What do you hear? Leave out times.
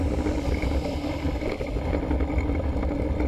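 Steady wind rumble on the microphone of a camera mounted on a mountain bike riding along a road, with road noise from the ride and a few sharp clicks.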